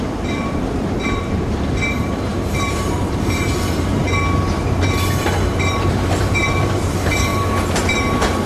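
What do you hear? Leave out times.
NJ Transit commuter train pulling in.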